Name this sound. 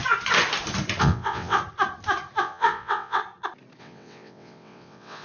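pet animal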